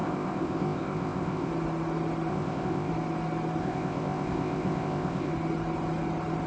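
Steady low hum with a fainter whir from a running Tektronix 2467B oscilloscope: its cooling fan and mains hum.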